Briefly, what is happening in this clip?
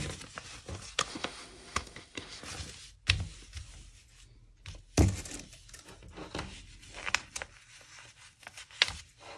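Scissors cutting out pinned pattern pieces from folded fabric.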